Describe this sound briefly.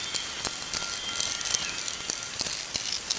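Screws being hand-tightened with a Phillips screwdriver into an RV door window's inner frame: scattered faint clicks and creaks.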